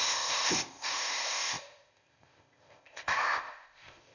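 Compressed air hissing from a tyre changing machine's pneumatic valves as its arms and controls are worked. There are three sharp hisses: two of under a second each, back to back, and a shorter one a few seconds later.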